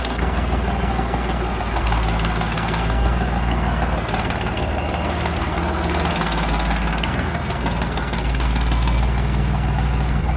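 New Holland TX Plus tractor's diesel engine running at low revs as it is driven slowly, its pitch shifting a few times.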